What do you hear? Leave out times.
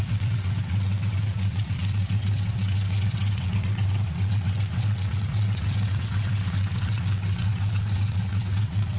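Dirt drag race truck's engine idling loudly and steadily, a deep, even exhaust note, while the truck rolls slowly forward to stage at the starting line.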